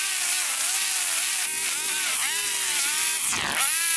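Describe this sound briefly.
Gasoline lawn mower engine running under load while cutting very tall, overgrown grass, its pitch dipping and recovering again and again.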